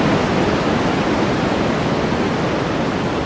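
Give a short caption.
A steady rushing noise like static, with its weight in the lower middle, that starts abruptly and slowly fades away.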